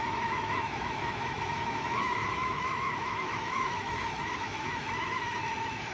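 Ground fountain firework (anar) spraying sparks, with a steady loud hiss and a shrill, slightly wavering whistle.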